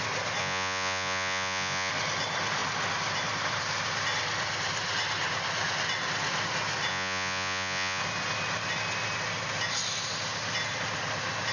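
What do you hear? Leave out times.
GE Dash 8 and Dash 9 freight diesel locomotives working hard in a steady drone, notched up to accelerate a heavy mixed freight.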